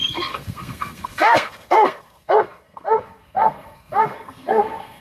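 Working sheepdog barking steadily at sheep in a yard, about two barks a second from a second in.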